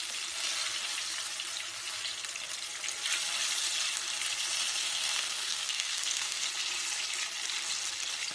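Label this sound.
deep frying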